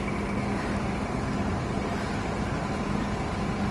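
A vehicle engine idling steadily: a constant hum over an even rumble that does not change.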